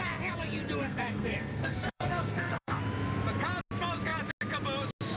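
A large motor vehicle's engine running steadily with indistinct voices and street noise over it; the whole sound cuts out briefly five times in the second half.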